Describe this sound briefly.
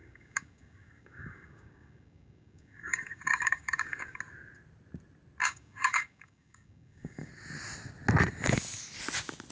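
Handling noise from unboxing an airsoft pistol: the cardboard box and its moulded pulp insert scraping and rustling, with scattered clicks and knocks of the pistol and box being handled.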